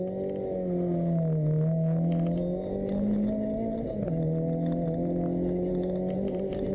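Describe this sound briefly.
Honda Civic rally car's B16B 1.6-litre VTEC four-cylinder engine heard from inside the cabin.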